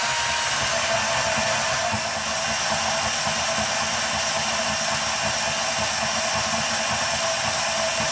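Milwaukee M12 brushed cordless portable bandsaw running at full throttle, its blade cutting through a 3/4-inch square aluminum bar: a steady motor tone over a dense hiss of blade on metal.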